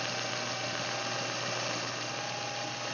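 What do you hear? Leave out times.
Singer 20U industrial zigzag sewing machine stitching free-motion embroidery over a steady motor hum, its pitch rising and falling as the speed changes, with two brief stops.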